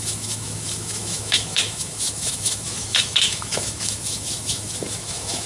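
Dry soft-bristle brush sweeping over the metal plate and housing of a brake lathe, a run of light brushing strokes with a few sharper scrapes about one and a half and three seconds in.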